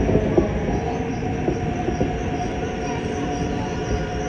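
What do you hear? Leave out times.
Yokohama Municipal Subway 3000A train running through a tunnel, its Mitsubishi GTO-VVVF inverter motor drive whining over the rumble of wheels on rail.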